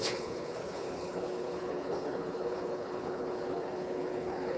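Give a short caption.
A steady mechanical hum with a constant low tone under an even noise.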